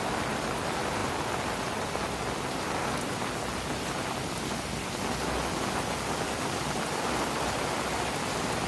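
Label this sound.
rain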